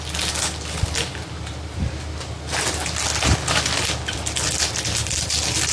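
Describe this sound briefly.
Plastic snack-cake wrappers crinkling and tearing as individually wrapped Fudgee Bar chocolate cakes are opened and peeled one after another.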